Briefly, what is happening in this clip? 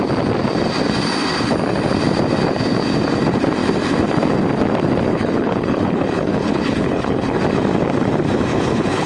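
Steady rush of a diesel-hauled train running at speed, heard at an open carriage window, with wind buffeting the microphone.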